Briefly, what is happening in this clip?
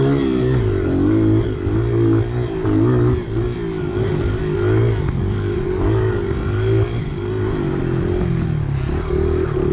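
Youth dirt bike engine revving up and down as it is ridden along a dirt trail.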